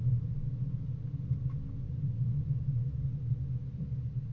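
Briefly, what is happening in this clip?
Steady low rumble of a Mercedes ML350 4matic SUV being driven, its V6 engine and tyre noise heard from inside the cabin.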